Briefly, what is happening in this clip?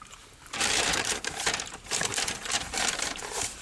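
A brief vocal sound.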